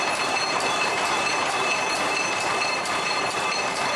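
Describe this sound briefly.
Barbed wire machine running at full speed: a steady, dense mechanical clatter with a fast, even beat and a steady high whine over it.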